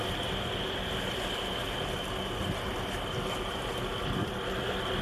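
Steady low drone of ship engines across the harbour water, with a steady hiss and a couple of brief low wind buffets on the microphone.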